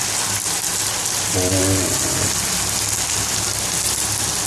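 Pancake batter sizzling in butter in a non-stick frying pan: a steady crackling hiss. A brief low hum sounds about one and a half seconds in.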